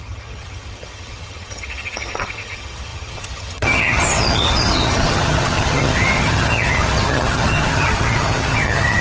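Wind buffeting the microphone with small birds chirping, starting suddenly about three and a half seconds in; before that, a quiet outdoor background with a single knock.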